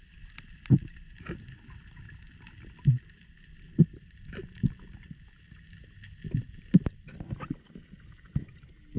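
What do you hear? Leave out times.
Underwater sound picked up by a handheld camera: irregular muffled knocks and clicks over a faint steady whine.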